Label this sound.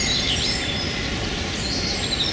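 birds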